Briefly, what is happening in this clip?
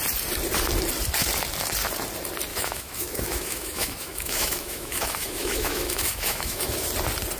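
Footsteps of a hiker and a leashed dog walking along a dirt forest trail covered with leaf litter: an irregular, continuous run of steps with sharp clicks and crackles through it.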